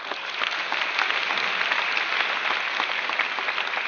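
Audience applauding, many hands clapping at once; the applause swells in the first second, then holds steady.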